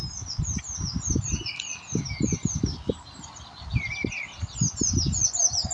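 Dawn chorus of small songbirds: a quick run of high, down-slurred chirps repeating several times a second, with other birds' phrases a little lower. Under it, irregular low rumbling on the microphone is the loudest sound.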